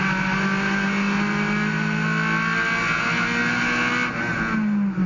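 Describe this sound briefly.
Ford Puma race car's engine heard from inside its stripped, roll-caged cabin, running hard at high revs, with the revs dropping sharply and climbing again several times.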